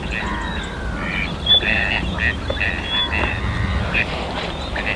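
Waterbirds calling on the water, short calls repeating about twice a second, over a steady low rumble of distant road traffic.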